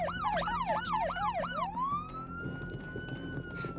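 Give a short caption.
Police car siren: a slow falling wail.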